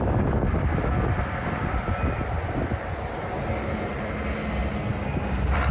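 Tractor engines running as they approach along a lane, a steady drone that grows louder about five and a half seconds in as they get nearer.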